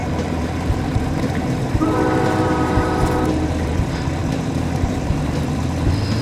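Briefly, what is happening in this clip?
Recorded semi-truck engine sound played through an RC truck's onboard sound module, running steadily at low revs.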